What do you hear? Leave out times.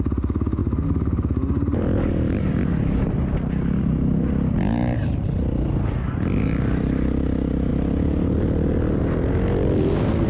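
Four-stroke Honda dirt bike engine running and revving while riding over sand, with wind noise on the microphone.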